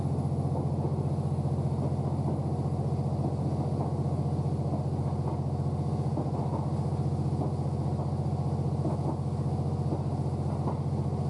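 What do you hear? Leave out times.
Interior of a Class 769 bi-mode train coach running on diesel: the underfloor MAN D2876 six-cylinder diesel engine drones steadily beneath a rumble of wheels on the rails.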